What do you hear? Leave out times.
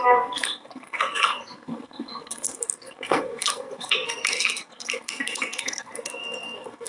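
Small birds pecking and cracking seed at a feeder: irregular sharp taps and crunches, with a few short high chirps.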